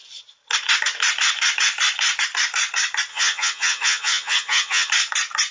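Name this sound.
spray bottle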